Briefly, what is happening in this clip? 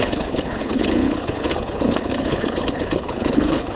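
KTM enduro motorcycle engine running on a rocky trail, heard from on the bike, its note rising and falling with the throttle.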